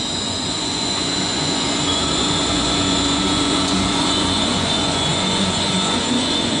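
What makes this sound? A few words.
grinder motor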